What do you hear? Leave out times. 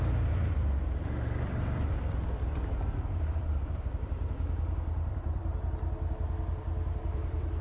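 ODES 650 Pathcross ATV engine running while riding a rough dirt track.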